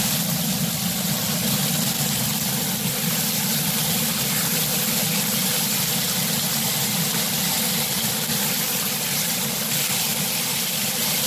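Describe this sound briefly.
Beef tenderloin steaks sizzling in frying pans over a steady low hum. Metal tongs turn them.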